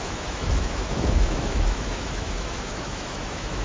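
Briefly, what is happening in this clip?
Heavy rain with repeated rolls of thunder.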